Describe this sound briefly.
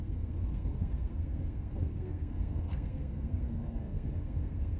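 The ferry's engines running at idle alongside the pier, a steady low rumble, with faint passenger voices now and then.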